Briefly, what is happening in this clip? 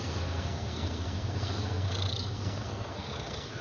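Domestic cat purring, a low steady purr that swells and eases with its breathing.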